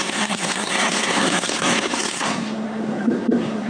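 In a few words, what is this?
drill press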